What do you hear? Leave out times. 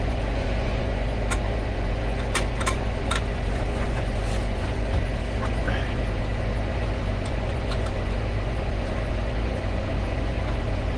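Steady machine hum with several fixed tones, with scattered small clicks and taps of parts being handled.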